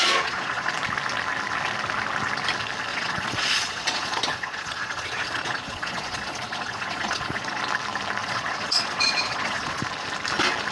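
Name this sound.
boiling pot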